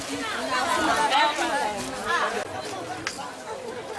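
Several people talking, voices overlapping in chatter, with one short sharp click near the end.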